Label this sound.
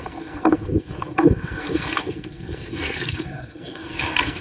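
boat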